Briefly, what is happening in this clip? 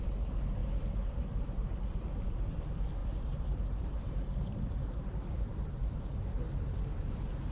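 Steady wind rumble on the microphone aboard a moving boat, with water rushing along the hull.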